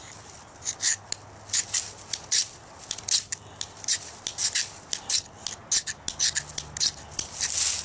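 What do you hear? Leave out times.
Knife blade scraping shavings off a magnesium fire-starter block: runs of quick, short scraping strokes, broken by a few brief pauses.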